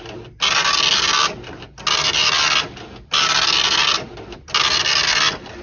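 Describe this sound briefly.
Dot matrix printer printing line after line.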